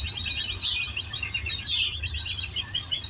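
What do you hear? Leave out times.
A group of white-eyes (pleci) chirping and twittering without pause, a dense chorus of quick, high, downward-sweeping notes, over a steady low hum.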